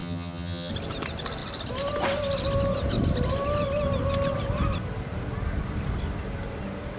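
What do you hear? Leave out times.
Steady high-pitched drone of insects, crickets or cicadas.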